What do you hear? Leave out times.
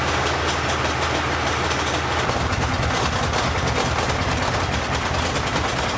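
Type 69 tank's 38.8-litre V12 diesel running after a start, its sound shifting in tone a couple of times. It runs unevenly: it seems a few cylinders are not firing, which the crew puts down to low compression or the fuel injectors or injection pump.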